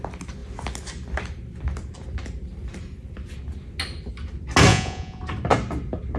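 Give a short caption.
Footsteps and light knocks on a concrete floor.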